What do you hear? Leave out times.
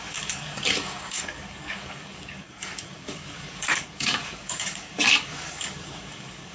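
Metal spoon clanking and scraping against a metal pan as spinach is stirred, in irregular knocks.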